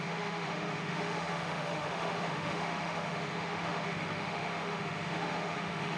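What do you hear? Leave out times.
Metal lathe running steadily, its motor and spinning chuck giving a constant hum with a thin steady whine.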